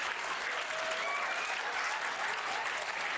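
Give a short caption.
Studio audience applauding steadily and laughing.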